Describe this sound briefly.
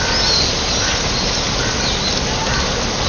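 Forest ambience.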